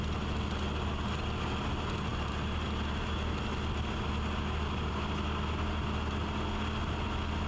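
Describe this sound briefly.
Truck engine running steadily, a low even drone with no change in revs.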